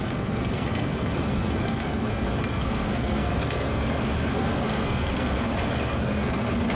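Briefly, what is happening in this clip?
Cabin noise of a CRJ regional jet on its landing rollout.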